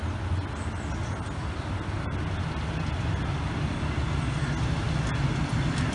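Double-deck regional train coaches rolling past close by: a steady low rumble of wheels on the rails, growing slightly louder toward the end.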